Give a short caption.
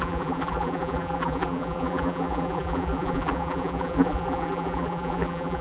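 Steady engine hum holding two constant tones, unchanged in level throughout, with a few faint clicks.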